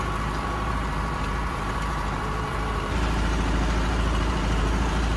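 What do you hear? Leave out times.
Tractor engine running steadily under way, heard from inside the cab, its low tone and loudness shifting a few times.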